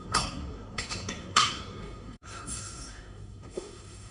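Cutlery clinking against plates as people eat, a few sharp clinks in the first couple of seconds. The sound cuts off suddenly about two and a half seconds in, leaving faint room noise.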